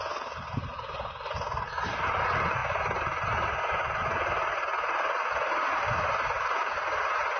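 Helicopter running on the ground with its main rotor turning: a steady whine and rush of turbine and rotor noise with a low, uneven beat underneath, growing louder about one and a half seconds in and then holding steady.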